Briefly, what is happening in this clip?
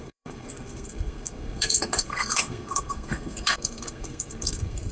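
Light, irregular metallic clinks and taps of small steel hardware, bolts and a pipe floor flange, being handled and set against a cast-iron brake drum.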